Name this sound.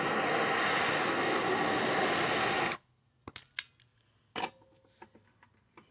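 torch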